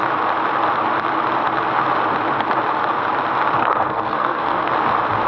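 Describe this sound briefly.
Steady noise of a car driving through heavy rain, heard from inside the cabin: rain hitting the body and windshield and the tyres running on the wet road.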